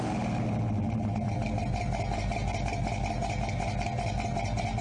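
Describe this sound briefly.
1967 Pontiac GTO's 400 V8, with a mild cam and twin Edelbrock four-barrel carburettors, running.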